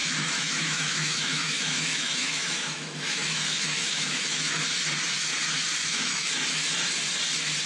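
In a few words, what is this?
sharpening stone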